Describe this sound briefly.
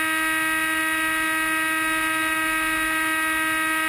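RC plane's motor and propeller running at full throttle, a loud steady whine with an even pitch, heard from a camera mounted on the airframe.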